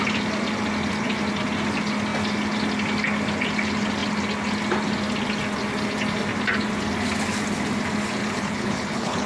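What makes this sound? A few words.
frying oil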